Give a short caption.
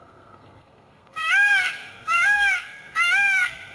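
Peacock (Indian peafowl) calling loudly.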